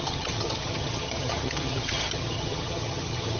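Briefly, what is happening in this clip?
A plastic fish bag is handled against aquarium glass, giving scattered short clicks and crinkles over a steady low hum of running equipment.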